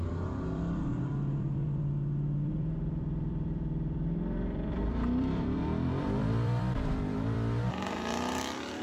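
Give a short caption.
Twin-turbocharged Ford Coyote 5.0 V8 of a 2019 Mustang GT at the drag-strip starting line, revving up and down and held at steady revs that step up and down.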